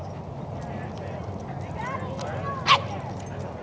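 Two dogs, an Australian shepherd and a boxer, at rough play; one gives a single short, sharp bark about three seconds in.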